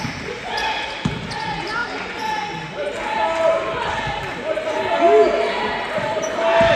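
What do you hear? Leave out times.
Basketball game play in a large gym: a ball bouncing on the court floor, sneakers squeaking and players' voices calling out, all echoing in the hall.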